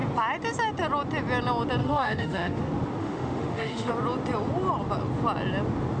on the way to death valley, eskimo mit sonnenbrand
CA, USA